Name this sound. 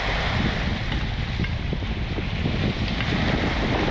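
wind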